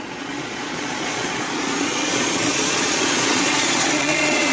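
Ground fountain firework (anar) spraying sparks with a loud, steady hiss that slowly swells in loudness.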